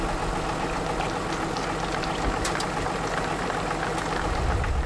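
Tatra 8x8 trial truck's diesel engine idling steadily, with a few light clicks and knocks over it about halfway through; the low rumble grows stronger near the end.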